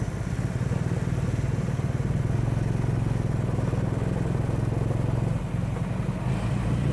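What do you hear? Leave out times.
BSA A65 parallel-twin motorcycle engine running under way, heard from on the bike, its note shifting a few times.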